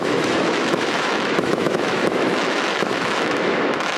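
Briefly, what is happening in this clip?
Aerial fireworks display: a dense, almost continuous run of shell bursts and crackling.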